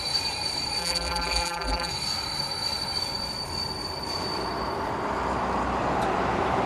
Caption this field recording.
The bridge connecting the Romanian and Bulgarian banks of the Danube is of heavy steel. The train passes across the river, tossing long shadows on the water while the sounds of its ponderous weight is ground between rails and wheels.